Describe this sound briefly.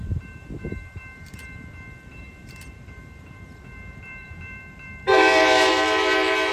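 A diesel locomotive approaches at low speed with a low engine rumble while a grade-crossing bell rings in an even, rapid pulse.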